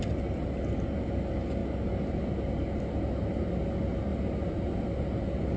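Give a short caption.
Minivan engine idling, heard from inside the cabin as a steady low rumble with a faint even hum.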